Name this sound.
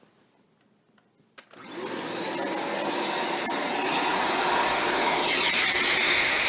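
vacuum cleaner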